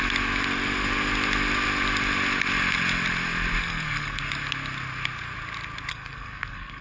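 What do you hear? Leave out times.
KTM enduro motorcycle engine under way, its pitch climbing and dropping again and again with throttle and gear changes, with a steady rush of wind noise and a few sharp clicks.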